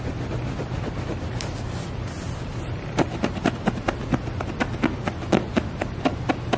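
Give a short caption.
Fingernails scratching and tapping on a Squishmallow plush's soft fabric and knit scarf.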